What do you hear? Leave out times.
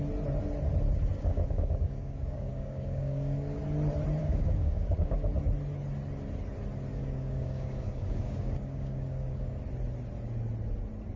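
Porsche 911 (992) Carrera 4S Cabriolet's twin-turbo flat-six engine and exhaust, heard from the open cockpit with the top down, as the car drives and accelerates. The engine note rises and drops several times over steady road and wind rumble.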